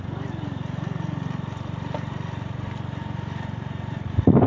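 Motorcycle engine running steadily while riding, a low even pulse. Near the end a sudden loud noise on the microphone breaks in over it.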